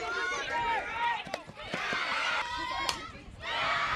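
Softball spectators and players shouting and cheering over one another, with a single sharp crack about three seconds in.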